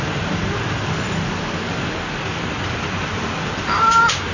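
Steady street traffic noise, with a short two-tone beep about four seconds in.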